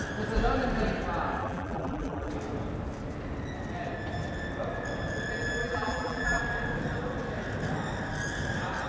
sunday night, Cologne main station, singing escalator, people going down to the subway
Cologne, Germany